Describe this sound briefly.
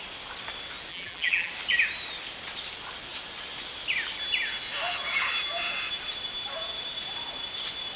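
Small birds chirping in short scattered bursts over a steady high-pitched insect drone. About six sharp, high single chirps stand out as the loudest sounds.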